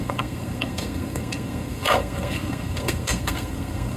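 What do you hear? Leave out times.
Small scissors snipping through printable shrink-plastic sheet: faint, scattered snips and clicks.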